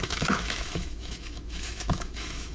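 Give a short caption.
Red sand blocks crumbled by hand into a basin of water: dense gritty crackling and trickling as the sand falls in, with fingers swishing and stirring the muddy water.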